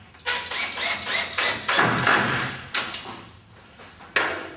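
Cordless drill driving a screw into a timber door jamb: a run of short pulses, then a longer steady run, followed by a sharp knock about four seconds in.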